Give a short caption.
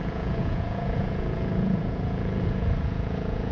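Small outboard motor running steadily as it drives an open boat along, with water noise and wind on the microphone.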